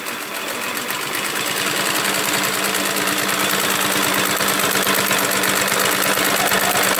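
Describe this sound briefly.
Typical GC6240 twin-needle industrial lockstitch sewing machine stitching a thick strip. Its even run of needle strokes quickens and grows louder as it picks up speed.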